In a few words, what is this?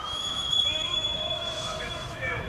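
whistle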